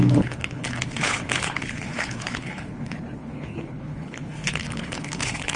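Thin plastic wrapper of an individually wrapped rice cake crinkling as it is handled and peeled open, on and off, quieter around the middle.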